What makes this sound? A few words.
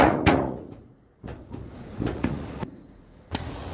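hammer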